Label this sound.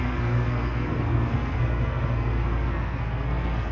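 road traffic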